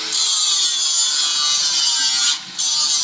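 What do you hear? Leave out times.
Handheld electric angle grinder biting into a stainless steel wheel cover for a spark test.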